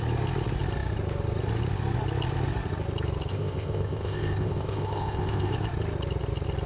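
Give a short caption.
Motorcycle engine running at low speed with a steady low rumble, with frequent short clicks and rattles as the bike rolls over a rough, potholed dirt road.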